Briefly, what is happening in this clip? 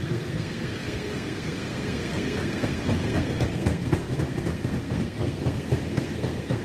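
Freight train of open coal wagons rolling past at steady speed, steel wheels clattering over the rails with a continuous loud running noise.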